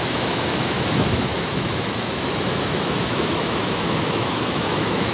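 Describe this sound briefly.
Waterfall cascading down stepped rock: a loud, steady rush of falling and splashing water.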